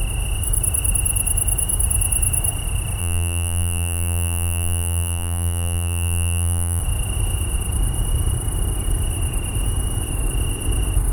Rheinufer / An der Schanz, Köln, Deutschland - Italian tree crickets, traffic
Köln, at the river Rhein, italian tree crickets, other crickets, cat traffic, drone of a ship passing-by
World Listening Day 2019
(Sony PCM D50, DPA4060)
Regierungsbezirk Köln, Nordrhein-Westfalen, Deutschland, 18 July 2019